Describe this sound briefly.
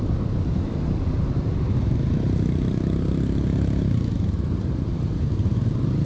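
Motor vehicle engine running under way, its pitch shifting slowly up and down several times as it speeds up and slows, with road noise.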